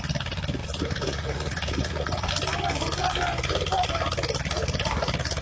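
Vintage tractor engines running steadily under load while pulling ploughs, with an even pulsing beat and faint voices in the background.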